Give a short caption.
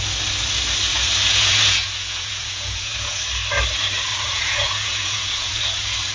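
Floured pheasant thighs frying in bacon fat in a pan.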